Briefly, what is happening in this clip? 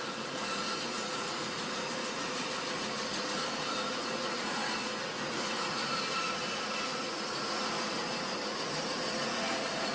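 Laguna 14|12 band saw running and cutting through a bark-covered applewood log, slicing a slab off its side.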